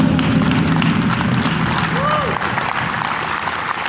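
Audience applauding, scattered clapping over a murmur of voices in the room.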